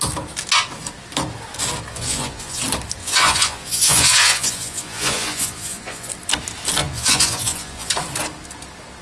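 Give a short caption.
Fingers picking and scraping loose rust and scale off a corroded, cracked cast-iron sewer pipe, the flakes dropping and clinking onto a lid below.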